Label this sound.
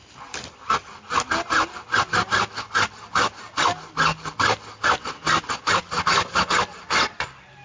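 hand saw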